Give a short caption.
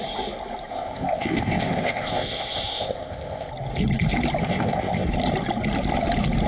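Scuba diver breathing through a regulator underwater.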